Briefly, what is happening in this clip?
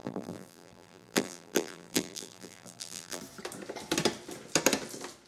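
Handling noise from a slow cooker: the glass lid knocking onto the stoneware crock and the control knob being turned on the base. It comes as a string of sharp knocks and rattles.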